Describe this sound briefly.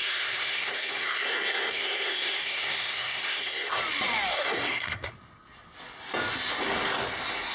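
DeWalt cordless grinder with a cut-off disc cutting through a 3-inch 304 stainless steel tube: a steady motor whine over the hiss of the disc grinding into the metal.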